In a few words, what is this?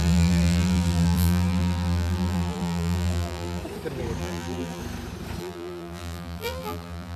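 dump truck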